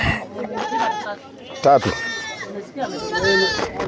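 Goats bleating, with two drawn-out, wavering calls in the second half, among people talking.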